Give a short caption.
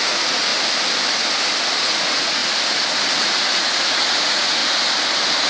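River in flood: fast, muddy water rushing through rapids with a steady, even rush of noise.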